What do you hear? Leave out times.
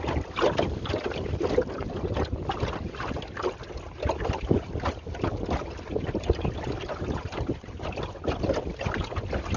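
Water lapping and gurgling along the hull of a small wooden Shellback sailing dinghy under way, an irregular run of small splashes, with wind rumble on the microphone.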